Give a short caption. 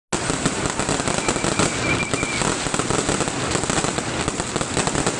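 Fireworks crackling and popping, many sharp little bangs in rapid, dense succession.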